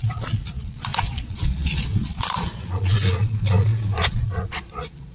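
Jingling and clicking of dog collar tags and leash clips with rustling as leashed golden retrievers move about, a sharp clink about two and a half seconds in, and a low steady hum in the middle that fades out near the end.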